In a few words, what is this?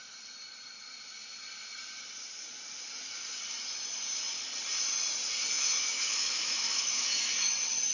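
diesel locomotive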